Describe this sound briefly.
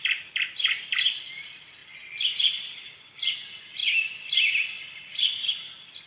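Small songbirds singing in quick, high chirps and trills, one phrase after another with short pauses between.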